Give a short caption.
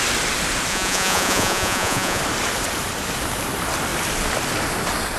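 Sea waves washing on the shore.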